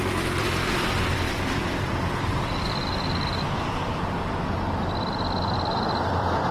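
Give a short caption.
Road traffic: two cars pass in turn, each a swell of tyre and engine noise that rises and fades.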